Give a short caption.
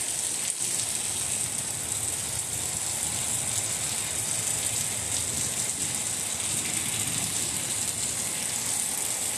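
Steady rain falling, with low rumbles of thunder.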